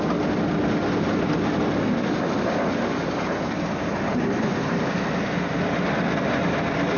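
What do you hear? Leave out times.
Tractor-driven paddy thresher running steadily under load with a dense mechanical rattle as rice straw is fed through its threshing drum, the tractor engine running beneath it.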